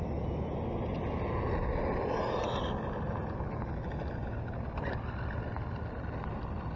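Steady wind noise on the microphone, with a radio-controlled drift car's electric motor whining up in pitch and fading about one and a half to two and a half seconds in.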